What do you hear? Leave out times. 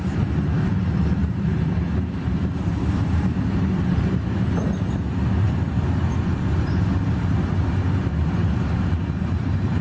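Freight train of covered sliding-wall wagons rolling past close by: a loud, steady noise of steel wheels on rails that does not let up.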